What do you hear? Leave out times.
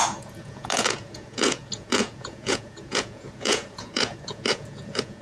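A lump of Snezhok chalk being bitten and chewed close to the microphone.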